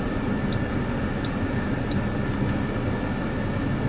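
Steady low hum inside a car's cabin, with about half a dozen faint, irregularly spaced clicks from the infotainment controls being worked by hand.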